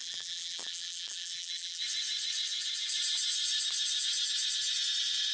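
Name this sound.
insects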